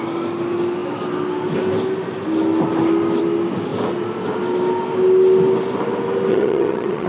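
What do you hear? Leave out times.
Fukuoka City Subway 1000N series train running, heard from inside the passenger car.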